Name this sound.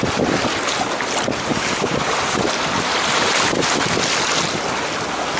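boat hull lapping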